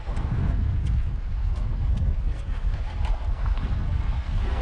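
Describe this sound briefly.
Wind buffeting the microphone as a steady low rumble, over waves washing against jetty rocks, with a few brief bits of voice.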